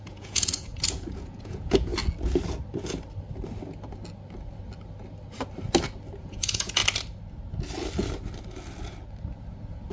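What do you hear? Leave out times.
Cardboard display box with a clear plastic window being handled and opened.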